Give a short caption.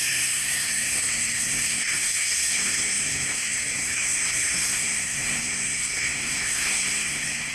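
Steam hiss played by the LokSound 5 sound decoder in a Fleischmann BR 03 model steam locomotive: a steady high hiss that starts suddenly.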